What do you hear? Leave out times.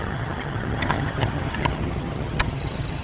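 Steady rustling wind noise.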